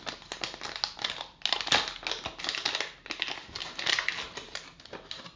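Foil pouch of Instax Mini film crinkling as it is pulled open and the film pack is drawn out, in irregular bursts of crackles.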